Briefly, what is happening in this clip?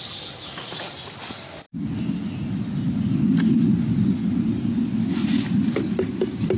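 Steady, high-pitched drone of insects.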